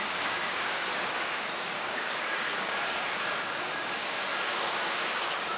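Steady outdoor ambient hiss, with a few faint, short high tones over it.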